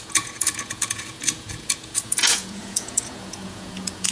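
Small metal parts clicking and clinking as they are handled and fitted into an aluminium rocker box: a run of light, irregular clicks, the loudest about two and a half seconds in.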